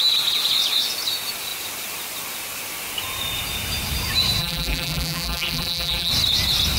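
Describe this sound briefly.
Outdoor ambience.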